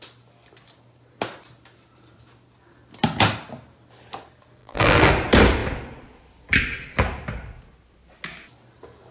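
Objects being handled and set down on a counter: a series of knocks and clatters, the loudest thuds about four and a half and six and a half seconds in.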